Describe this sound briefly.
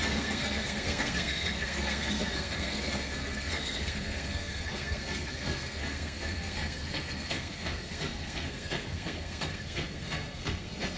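A machine running steadily, a low rumble with a fast, even clatter over it.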